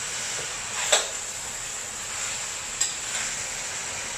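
Duck pieces sizzling in a hot wok as they are stir-fried, with the spatula knocking and scraping against the wok three times, loudest a little over a second in.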